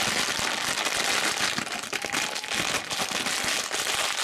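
Thin plastic foil blind bag being crumpled and torn open by hand, a dense crackle of many small clicks.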